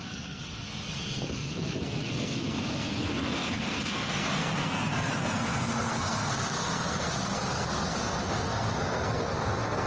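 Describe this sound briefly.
Airbus A340-300 landing, its four CFM56 jet engines going into reverse thrust.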